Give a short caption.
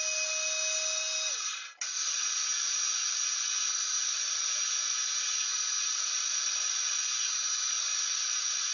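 Metal lathe running under cut, a carbide tool turning a spinning metal workpiece: a steady high machine whine with the hiss of cutting.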